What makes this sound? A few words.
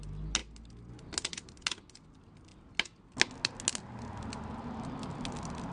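water tap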